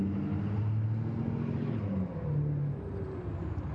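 Motor engines running at low speed, a steady low drone whose pitch shifts, with one tone falling slightly about two seconds in.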